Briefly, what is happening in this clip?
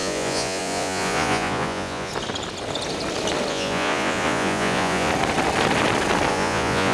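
Go-kart's small engine revving up on the straights and falling off into the corners, lap after lap, with the tyres squealing through the bends.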